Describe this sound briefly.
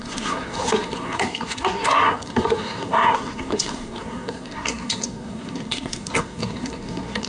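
Mukbang eating sounds: a wooden spoon and fork clicking and scraping on a plate, with a few wet slurps of noodles and sauce.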